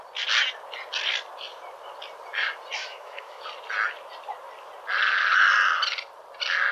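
Cattle egret calling: a run of about ten short, harsh, raspy calls at uneven intervals, with one longer call lasting about a second just past the halfway point.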